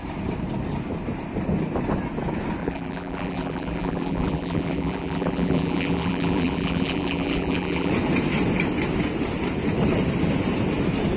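A diesel-hauled passenger train arriving and passing close by. The locomotive runs past first, then the coaches roll by with their wheels clicking over the rail joints in a steady rhythm over a low rumble.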